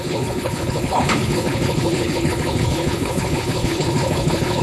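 A machine running steadily at an even idle, with fine regular pulsing like an engine idling, and one sharp click about a second in.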